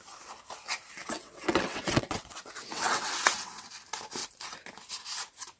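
Paper and card rustling with light taps and clicks as journal pages and a stiff printed card are handled and turned, with a louder rustle about three seconds in.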